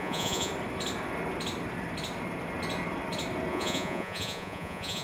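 Outdoor street ambience: a steady background hum with short, high-pitched chirps repeating about twice a second.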